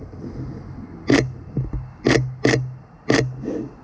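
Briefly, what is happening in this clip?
Sony A7 III camera shutter firing.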